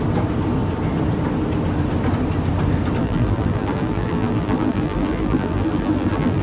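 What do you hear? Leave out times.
Long, older Hitachi escalator, in service since the JNR era, running under a rider: a steady mechanical rumble from the moving steps and drive, with a constant low hum and a faint higher whine.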